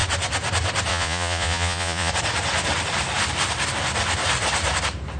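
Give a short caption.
Stiff plastic-bristled scrubbing brush working shampoo foam into a small carpet sample: fast, even back-and-forth rasping strokes.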